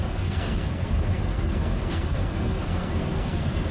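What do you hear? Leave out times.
M31 tram running, heard from inside the passenger car: a steady low rumble of motors and wheels on the rails.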